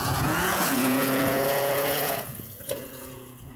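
Rally car passing at speed on a gravel stage, its engine running hard with gravel and tyre noise. The pitch falls as it goes by, then about two-thirds of the way through the sound drops away as the car drives off, with one sharp knock shortly after.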